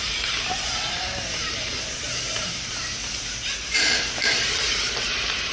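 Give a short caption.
LEGO Mindstorms NXT robots' electric servo motors and gears whirring as the two machines push against each other, with a wavering whine over a steady hiss.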